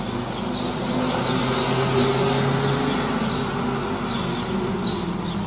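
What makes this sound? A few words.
brass choir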